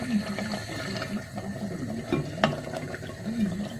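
A plastic ladle scooping thick meat curry in a clay pot, the gravy sloshing and slurping, with a sharp knock of the ladle against the pot about two and a half seconds in.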